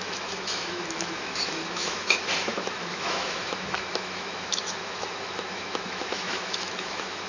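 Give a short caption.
Scattered light clinks and taps of dishes and cutlery over a steady low hum of room noise.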